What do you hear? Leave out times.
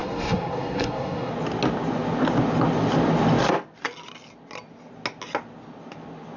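Irregular metallic knocks and clinks as a socket on an extension bar is driven down through a dented metal fuel-sender tube to push the dent back out.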